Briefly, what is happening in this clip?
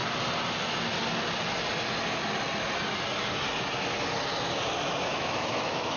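Road and traffic noise heard from inside a car crawling in a highway jam, with a semi-trailer truck alongside.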